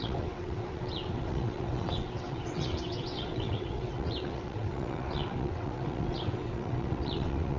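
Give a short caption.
A bird chirping.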